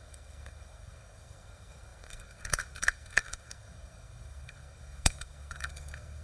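An X-Acto knife working on a fuel-tank draw-straw tube: a quick run of small clicks and snicks about two and a half seconds in, then one sharper click a little before the end, with a few faint ones after it.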